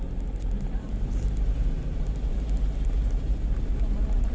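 Steady low rumble of a vehicle driving along a road, engine and road noise with no change in pace.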